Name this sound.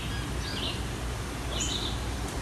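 bird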